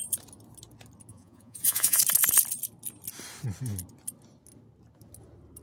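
Metal ID tags and rings on a small dog's collar jingling. A few light clinks come first, then a loud burst of jingling about one and a half seconds in. A short low sound falling in pitch follows about a second later.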